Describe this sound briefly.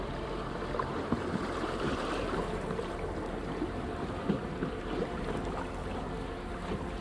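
Water sloshing and splashing around a packraft as it is paddled, with irregular paddle-stroke splashes.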